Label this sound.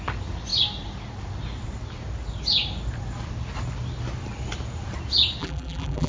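bird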